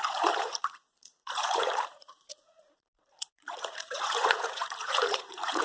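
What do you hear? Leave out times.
Bathtub water being splashed and churned into waves, in four bursts: three short ones.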